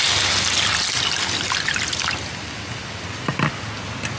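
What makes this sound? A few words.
pouring water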